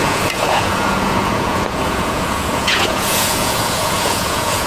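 Steady street traffic noise, with a few short clinks of a metal ladle stirring in a wok.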